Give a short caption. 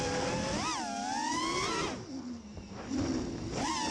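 FPV racing quadcopter's brushless motors whining, the pitch sliding up and down with the throttle in quick punches.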